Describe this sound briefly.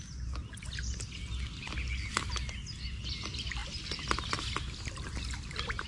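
Outdoor water ambience.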